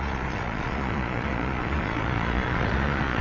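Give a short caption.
Steady, even background noise with no clear pitch, slowly growing louder.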